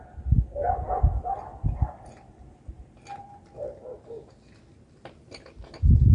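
Kitten giving short, high mewing cries about once a second while eating, with a few sharp clicks between them. A loud low rumble starts near the end.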